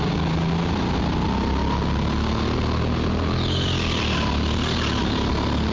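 Go-kart engine running hard, heard loud and close from a camera mounted on the kart, its pitch rising and falling as the driver works the throttle. A higher hiss joins about two-thirds of the way through.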